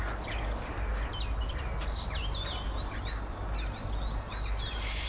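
Outdoor birdsong: a run of quick chirps and short warbling, gliding notes, over a steady low background rumble, with a couple of brief faint clicks.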